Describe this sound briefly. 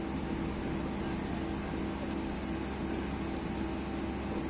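Passenger engine boat's motor running steadily under way: a constant droning hum with an even hiss over it.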